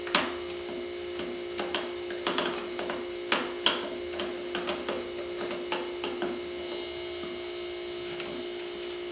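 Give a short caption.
Sparse small clicks and taps as a hex key turns the pistol grip's 4 mm screw into an HK416 .22 receiver, over a steady electrical hum.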